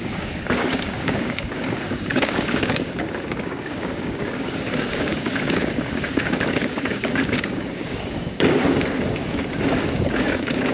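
A 2021 Rocky Mountain Altitude mountain bike running fast down a downhill trail: a steady rush of tyres on dirt and wind, broken several times by louder spells of clattering as the bike goes over rough ground.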